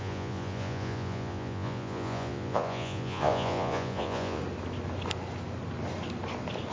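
A Great Pyrenees' paws running on rubber floor matting over a steady low hum, with a sharp knock about two and a half seconds in.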